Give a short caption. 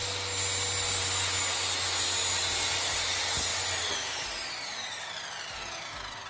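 Bosch GKS 140 corded circular saw running at full speed as its blade cuts through a wooden plank.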